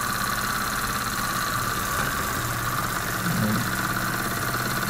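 Small German model steam engine, a single oscillating cylinder on a vertical boiler, thought to be a Carette from around 1911, running under steam. It is very, very quiet: a faint steady running sound.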